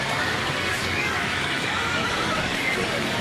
Akihabara Tokyo - In front of Patchinko Hall
Sliding door of patchinko hall opens from time to time and let out patchinko hell.